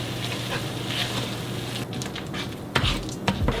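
Beans in red chile sauce sizzling in a frying pan, then being mashed and stirred, with wet squishing and sharp clicks and knocks of the utensil against the pan in the last two seconds.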